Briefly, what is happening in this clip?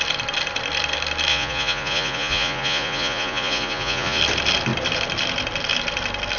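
Stepper motors of a mini drawing laser projector running, a steady fast-ticking buzz as they swing the beam through its patterns.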